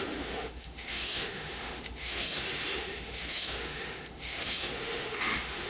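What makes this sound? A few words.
hand file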